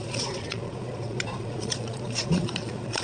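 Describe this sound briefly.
A few faint clicks and light crunches from a spoon and cracker being handled while tuna salad is spooned onto a cracker, over a steady low hum.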